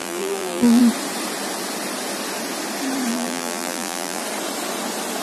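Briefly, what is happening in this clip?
Water from a small rock cascade running: a steady rushing hiss.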